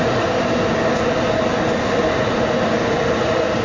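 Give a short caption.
Electric trains passing.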